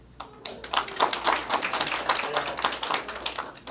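A roomful of people applauding a nominee: many irregular hand claps begin about half a second in, swell, and die away just before the end.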